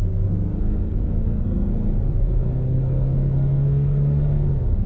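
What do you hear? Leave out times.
2.0-litre four-cylinder turbo-diesel of a Peugeot Expert van, heard from inside the cab, running steadily under load.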